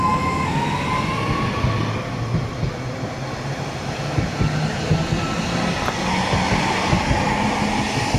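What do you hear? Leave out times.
Northern Class 331 electric multiple unit pulling away from a station stop. Its traction motors whine in several tones that glide upward in pitch as it gathers speed, over the low rumble of wheels on the rails.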